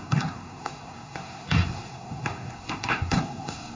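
Plastic K'nex pieces clicking and tapping as they are handled and snapped onto connectors: a few scattered sharp clicks, the loudest about one and a half seconds in and a small cluster around three seconds in.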